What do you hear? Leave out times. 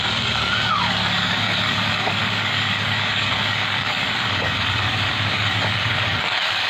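Chopped garlic sizzling in butter in an enamel pot, a steady frying hiss; later, whole raw shrimp sizzle in the pot as they are stirred, with scattered light clicks of the utensil.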